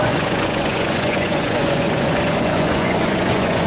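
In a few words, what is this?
go-kart engine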